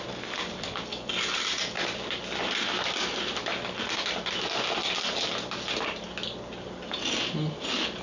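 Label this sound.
snack bag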